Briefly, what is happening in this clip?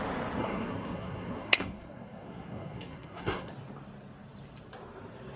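Metal clicks and clinks as a Kryptonite Evolution U-lock, its steel cable and keys are handled with a tool on a tile floor.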